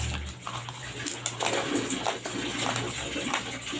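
Uncooked white rice being chewed: a dense run of irregular crunches and sharp cracks as the dry grains break between the teeth.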